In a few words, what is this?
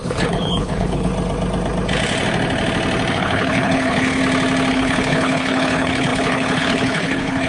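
tractor engine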